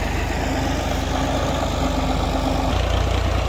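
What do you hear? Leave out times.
Fiat 480 tractor's three-cylinder diesel engine running under load while it pushes soil with a front blade.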